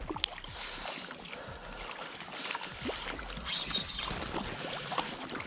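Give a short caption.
Hooked small trout splashing at the water's surface in irregular bursts as it is reeled in toward the landing net.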